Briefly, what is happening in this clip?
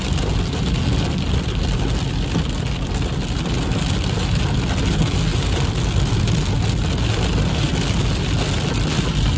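Heavy rain falling on a car's roof and windshield, heard from inside the cabin, over a steady low rumble of tyres on the wet road and the engine as the car drives.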